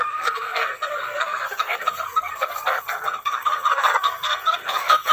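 A flock of young purebred gamefowl chickens calling: a dense chatter of many overlapping chirps and clucks.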